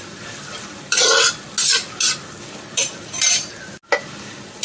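Metal spatula scraping and stirring sliced onions in a heavy cast-iron kadai: a string of irregular scrapes over a faint steady sizzle of the onions frying in oil.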